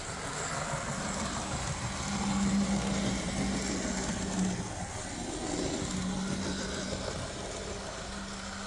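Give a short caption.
Z-scale Märklin 4-6-0 steam locomotive running on track.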